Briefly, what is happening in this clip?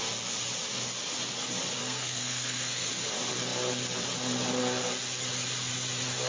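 Oertzen E1000 ultra-high-pressure cleaner running with a steady hum.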